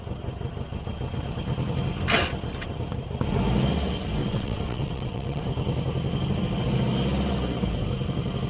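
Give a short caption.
Car engine running, heard from inside the cabin: a steady low rumble.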